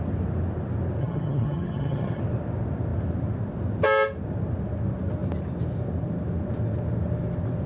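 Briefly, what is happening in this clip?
Bus horn sounded in blasts over the steady drone of the coach's engine and tyres, heard from inside the driver's cab.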